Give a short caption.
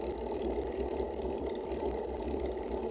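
Steady wind rumble and tyre-on-asphalt noise from a road bike riding along, picked up by a handlebar-mounted action camera.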